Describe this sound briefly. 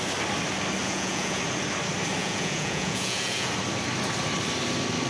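Egg tray production line running: steady, loud machinery noise from the rotary pulp-moulding machine and drying line.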